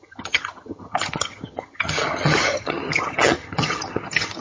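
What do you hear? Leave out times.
Close-up chewing and crunching of food: an irregular run of crunches and sharp clicks.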